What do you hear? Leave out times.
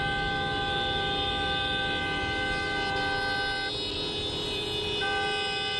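Many taxi car horns held down together in a continuous blare of several pitches at once, from a slow-moving taxi procession.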